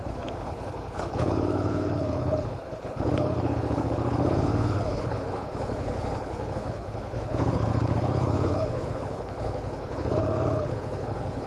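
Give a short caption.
Suzuki SV650's V-twin engine at low speed, heard from the rider's seat.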